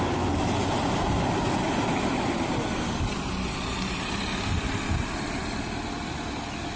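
Intercity bus's diesel engine running as the bus pulls away, the sound fading steadily as it drives off.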